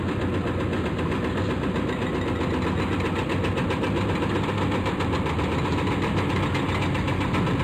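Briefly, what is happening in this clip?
Several Caterpillar 336D hydraulic excavators' diesel engines running under load as their demolition crushers break up a concrete overpass. The result is a loud, steady mechanical din with a continuous rattle.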